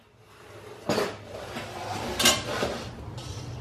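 Metal curtain track knocking and clinking as it is handled against the wall and ceiling, with two sharper knocks about a second and two and a half seconds in.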